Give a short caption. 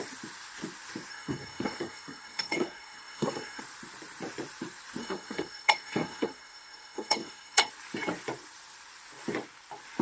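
Steel spoon stirring sliced onions frying in oil in an aluminium pot: irregular scrapes and clinks of the spoon against the pot, over a faint steady sizzle.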